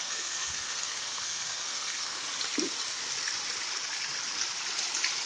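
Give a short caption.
Waterfalls running down basalt rock, heard faintly as a steady, even rush of water.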